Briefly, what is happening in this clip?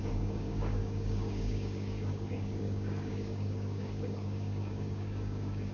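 Saltwater aquarium pump humming steadily, a low electrical hum with a few fainter higher tones above it.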